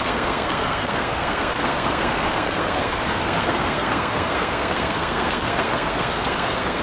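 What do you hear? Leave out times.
Steady gentle rain falling: an even hiss with many small drop ticks scattered through it.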